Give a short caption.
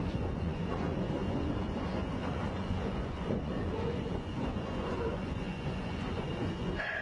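Steam locomotive #58 running, heard from inside its cab: a steady rumble and rattle, with wheels clicking over the rail joints.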